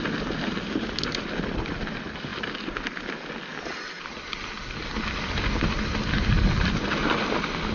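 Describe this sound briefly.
Mountain bike rolling along a dirt trail: steady tyre noise with the rattle of chain and frame.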